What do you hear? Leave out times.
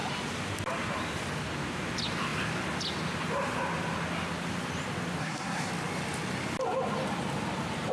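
Short, yelping animal calls like barks.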